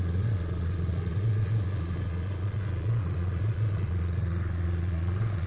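Polaris RZR four-seat side-by-side's engine running steadily at low speed as the machine creeps along, a constant low drone that does not rise or fall.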